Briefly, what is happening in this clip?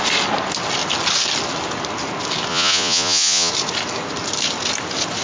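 Dry fallen leaves rustling and crackling in short, irregular bursts as kittens scamper and pounce through them.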